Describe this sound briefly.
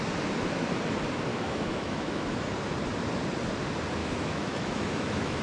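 Steady, even rush of ocean surf breaking on the beach.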